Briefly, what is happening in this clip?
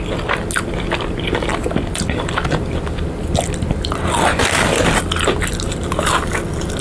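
Close-miked mouth sounds of a person chewing and biting crunchy fried food, Wingstop boneless chicken wings and fries, as scattered faint crunches and smacks.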